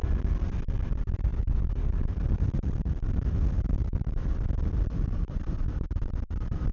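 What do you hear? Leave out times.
Small fishing boat's engine running steadily while under way, mixed with heavy wind rumble on the microphone.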